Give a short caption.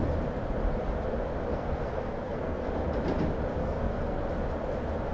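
CPTM series 2100 electric multiple unit running at speed, heard from inside the carriage: a steady rumble of wheels on rails and running gear.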